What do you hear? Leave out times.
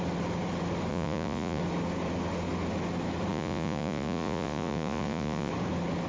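Cessna 150's four-cylinder Continental O-200 engine and propeller running steadily in flight, heard inside the cabin as an even, unbroken drone with airflow noise.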